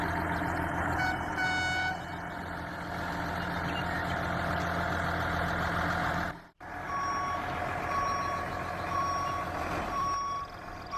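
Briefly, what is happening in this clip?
Truck engine running steadily.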